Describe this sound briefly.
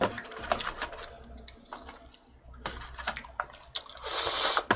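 Close-miked eating of cheese oven spaghetti: wet chewing and noodle slurps.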